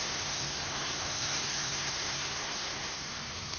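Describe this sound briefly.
Beef steak flambéed on a hot iron griddle.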